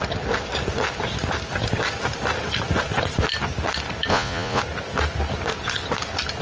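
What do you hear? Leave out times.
Close-miked chewing of frozen passionfruit pulp with sesame seeds.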